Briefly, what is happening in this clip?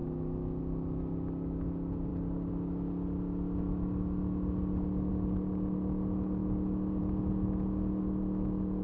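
2007 Honda VFR800A Interceptor's V4 engine and exhaust under way.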